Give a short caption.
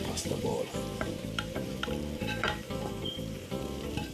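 Wooden spoon scraping and pushing penne out of a hot frying pan onto a plate, with the pan still sizzling. There are three sharp knocks of the spoon against the pan.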